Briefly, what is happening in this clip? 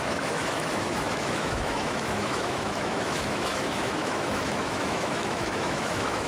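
Flowing river water, a steady rushing noise.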